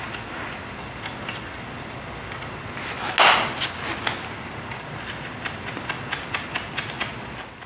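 Metal parts being handled on an engine cylinder head: a single sharp metallic clack about three seconds in, then a run of light, even ticks, about four a second, near the end, as the cam-cap-and-socket valve spring compressor is fitted and its nuts started.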